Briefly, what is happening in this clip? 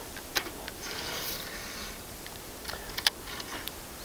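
Fishing tackle being handled: a few sharp clicks.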